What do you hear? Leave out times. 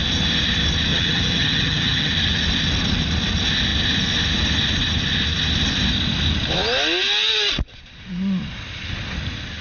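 Yamaha sport motorcycle ridden at speed: steady wind rush on the microphone over the engine's drone.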